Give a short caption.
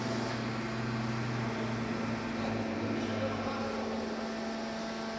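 Metalika C-1200 concrete pipe machine running as its frame travels sideways.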